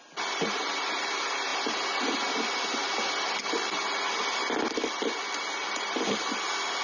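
A dust extractor switches on about half a second in and runs steadily, sucking through its hose. Over it, a hand tool scrapes and knocks at a metal floor-threshold profile, with the sharpest knocks about five seconds in.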